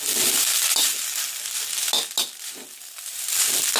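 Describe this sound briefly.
Rice stir-frying in a pan: steady sizzling broken by irregular sharp clinks and scrapes of a metal spatula against the pan.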